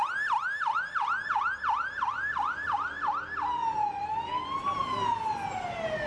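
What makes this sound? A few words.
siren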